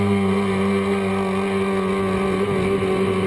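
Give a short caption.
A tricopter's electric motors and propellers buzzing steadily in flight, picked up by the onboard camera.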